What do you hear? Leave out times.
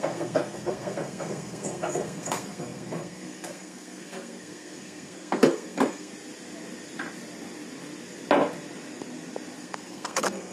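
Sharp knocks over a steady hiss and busy clatter.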